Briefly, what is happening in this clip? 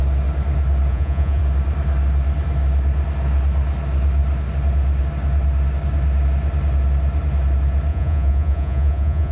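Diesel freight locomotives running as they creep forward with a train.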